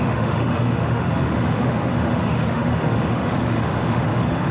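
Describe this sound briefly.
Steady, loud low rumbling drone with a hum in it, mixed with wind noise on the microphone; a few faint high chirps sound over it.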